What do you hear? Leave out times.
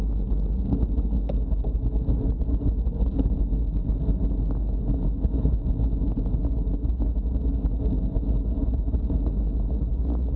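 Steady wind rush and road rumble on the microphone of a camera riding on a moving road bike, with a faint high whine throughout.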